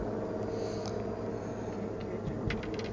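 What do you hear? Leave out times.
Electric trolling motor running with a steady hum.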